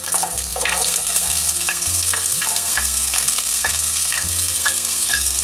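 Diced white onion sizzling in hot oil and browned cumin seeds in a frying pan as it is tipped in and stirred with a wooden spatula. The sizzle swells just after it starts, with light ticks from the spatula on the pan about twice a second.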